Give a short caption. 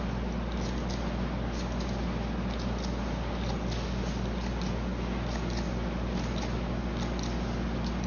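Hair-cutting scissors snipping hair in many quick, irregular cuts, scissor-over-comb trimming, over a steady low hum.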